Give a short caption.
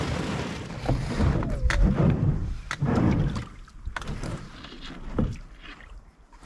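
A canoe setting off from shore and being paddled away.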